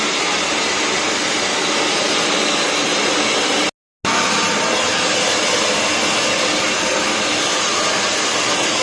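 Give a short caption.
Handheld hair dryer blowing steadily at close range onto hair.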